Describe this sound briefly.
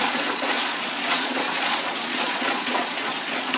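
Hot Wheels Sizzler cars running around a short plastic oval track, their small electric motors and wheels making a steady high whirring hiss.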